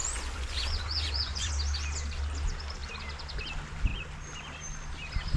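Songbirds chirping and singing, with runs of quick up-and-down notes in the first half, over a steady low rumble. A few short knocks come near the end.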